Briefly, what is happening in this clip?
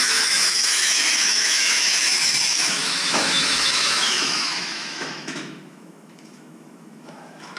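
Handheld angle grinder running on the steel frame tubing, a loud hissing grind with a steady motor whine.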